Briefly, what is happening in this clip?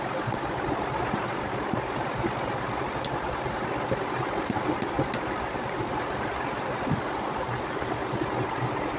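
Aari hook needle piercing the fabric and drawing thread through as a leaf is filled with chain stitch: irregular sharp ticks over a faint steady hiss.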